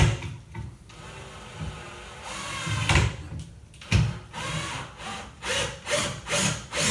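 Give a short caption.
Power drill run in several short bursts.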